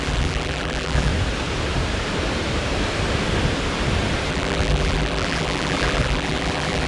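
Steady rush of water from a nearby mountain waterfall, with an uneven low rumble underneath.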